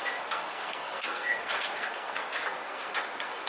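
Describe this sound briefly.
Footsteps knocking and clanking on the metal slats of a suspension footbridge, over the steady rush of a river below.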